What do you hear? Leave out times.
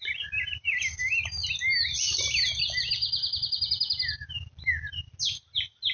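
Songbirds singing: a string of quick warbled notes.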